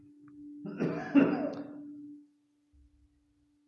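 A man clears his throat once with a short rough cough, about a second in, over a faint steady hum.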